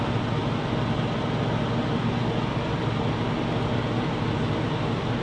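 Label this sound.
machine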